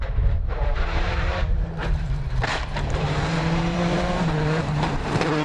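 Rally car at full throttle on a gravel stage: the engine revs hard, its note stepping up and down through quick gear changes in the second half, over the rush of tyres throwing gravel, with a few sharp cracks.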